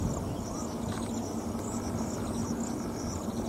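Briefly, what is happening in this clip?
Insects chirping in a fast, evenly repeating high-pitched pattern, over a low steady rumble.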